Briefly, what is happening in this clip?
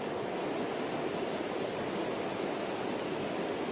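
Mountain stream rushing over rock cascades into a pool: a loud, steady, even rush of water.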